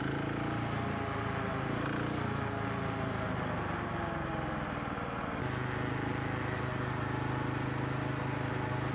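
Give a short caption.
Husqvarna 701 Enduro LR's single-cylinder engine running while riding, its note rising and falling as the bike speeds up and slows down.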